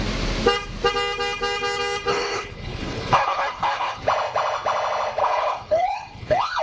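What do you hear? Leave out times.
Aftermarket Senken siren on a Yamaha XMAX scooter being switched through its tones from a handlebar button panel.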